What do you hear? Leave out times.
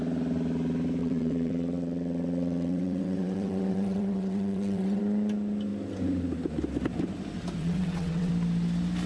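Off-road 4x4 engines labouring and revving up and down as they crawl through mud and rocks, the pitch sagging and climbing again several times.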